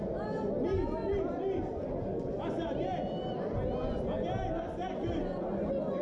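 Crowd of spectators in a large hall, many voices talking and shouting over one another without a break.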